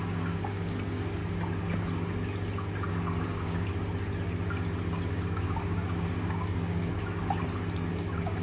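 Steady low hum with a faint trickling hiss over it and a few scattered light ticks.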